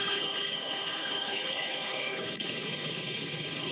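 CN freight locomotive's air horn sounding at a grade crossing: a loud held chord that breaks off about two and a half seconds in, leaving the rumble of the passing train, then sounds again near the end.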